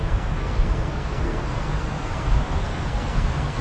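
Wind buffeting the microphone: a steady low rumble over a noisy hiss, with brief stronger gusts about a second in and again past the middle.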